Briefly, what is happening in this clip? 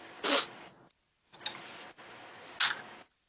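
A few short, sharp taps and knocks.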